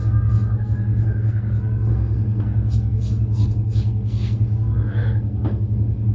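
Double-edge safety razor (Karve, all-aluminium) scraping through four or five days of scalp stubble under thick lather: runs of short, scratchy strokes about three a second, densest in the middle and near the end, over a steady low hum.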